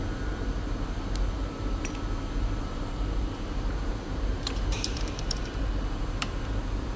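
Steady low machine hum, with a few light clicks and a quick cluster of sharper clicks about five seconds in as a small engraving cutter is handled and slid into the nose of a tapered tool holder.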